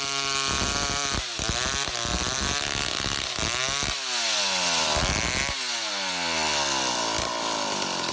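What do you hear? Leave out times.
Stihl chainsaw sawing through a eucalyptus log at full throttle, with short dips in speed.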